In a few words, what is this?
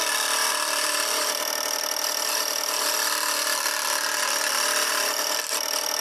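drill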